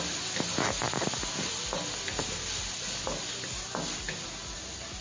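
Onion, garlic and cilantro stems frying gently in oil and butter in a pan, a steady sizzle. A wooden spatula stirs through them, with scattered light taps and clicks that are thickest about half a second in.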